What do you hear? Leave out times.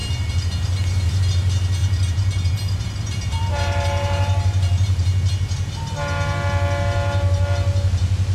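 An approaching diesel locomotive's multi-note air horn blowing three long blasts, the third the longest, as it nears a grade crossing, over a steady low rumble.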